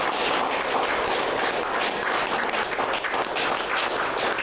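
A small group of people applauding: dense, steady hand clapping.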